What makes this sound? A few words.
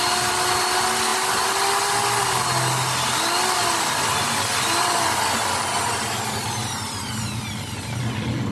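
power tool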